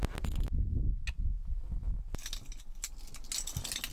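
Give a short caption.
Scattered clicks and knocks.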